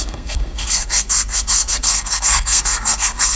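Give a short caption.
Sandpaper rubbed in quick back-and-forth strokes around the inner edge of a black metal filter ring, taking its bore out a little at a time for a tight fit.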